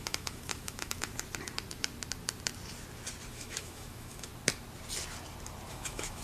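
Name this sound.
fingernail tapping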